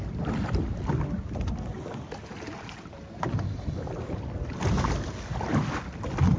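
Small fishing boat at sea: wind buffeting the microphone over the boat and water noise, rising and falling unevenly with a few louder knocks and surges.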